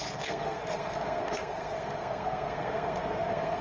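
A few short rustles of handled paper, one near the start and another about one and a half seconds in, over a steady hum of background noise.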